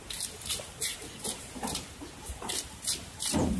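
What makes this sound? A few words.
knife cutting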